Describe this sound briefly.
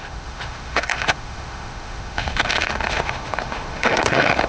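Handling noise on the RC boat's onboard keychain camera: a few sharp clicks and knocks with some scraping between them.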